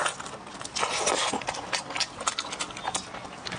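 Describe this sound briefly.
Close-miked eating sounds of steamed whole chicken: wet chewing, lip smacking and finger sucking, with the meat torn apart by hand. It comes as an irregular run of short wet clicks and smacks.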